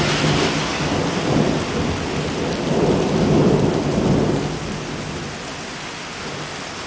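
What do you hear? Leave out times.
Heavy rain pouring steadily during a thunderstorm, with long rolls of thunder.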